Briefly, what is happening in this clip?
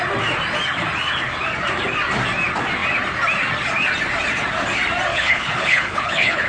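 A large flock of chickens clucking and squawking, many birds calling at once in a steady, continuous din.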